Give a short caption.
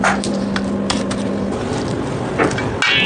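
A spatula folding and scraping thick chocolate spread with cookie crumbs in a stainless steel bowl, giving scattered clicks and squelches.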